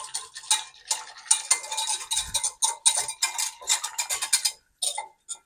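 Metal wire whisk clicking rapidly against the sides of a glass measuring jug, stirring packet jelly into hot water until it dissolves. The stirring stops about four and a half seconds in, followed by a few last clinks.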